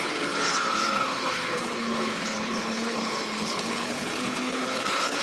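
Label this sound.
motorcycle engine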